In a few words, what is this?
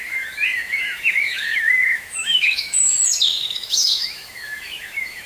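bird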